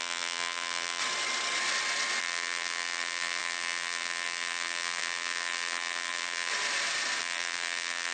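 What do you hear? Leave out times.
Homemade electric pocket bike's electric motor and chain drive running with the bike standing still.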